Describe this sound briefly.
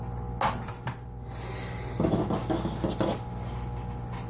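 Hands in plastic gloves handling a sheet of pasta dough beside a hand-crank pasta machine.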